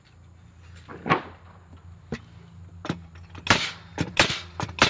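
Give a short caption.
Pneumatic framing nailer driving nails into a wooden ledger board.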